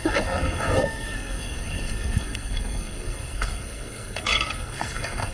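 Light clinks and knocks of a spoon against an aluminium cooking pot and dish while soup is served out, with one sharp clink about four seconds in.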